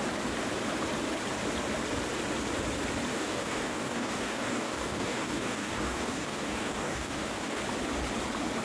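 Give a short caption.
A small mountain stream splashing and rushing down a short cascade through a narrow rock cleft, a steady, even sound of running water.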